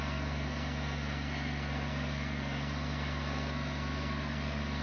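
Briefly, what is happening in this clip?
Kubota BX23S compact tractor's three-cylinder diesel engine running steadily while its backhoe digs a trench.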